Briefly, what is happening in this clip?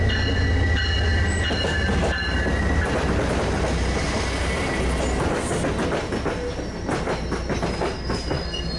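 MBTA commuter rail train led by an HSP46 diesel locomotive, running into a station.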